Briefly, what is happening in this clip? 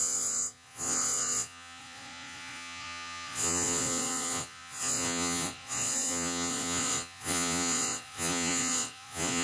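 High-speed rotary tool with a small burr grinding the transfer port of an Echo CS-670 chainsaw cylinder.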